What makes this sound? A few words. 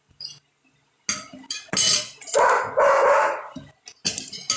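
dog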